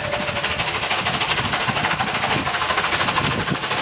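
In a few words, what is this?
steam train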